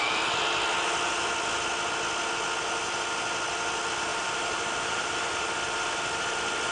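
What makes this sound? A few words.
miter saw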